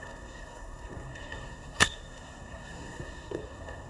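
A single sharp knock about halfway through, with a brief thin ringing after it, over a faint steady background.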